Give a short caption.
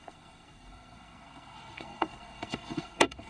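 Scattered plastic clicks and knocks as gloved fingers push, pry and pull at a car glove box's plastic retaining tab.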